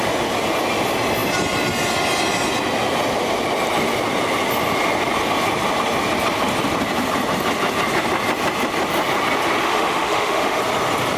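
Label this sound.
passenger train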